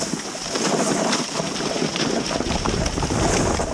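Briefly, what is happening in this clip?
Steady wind rush buffeting the microphone of a camera moving fast downhill behind a sled.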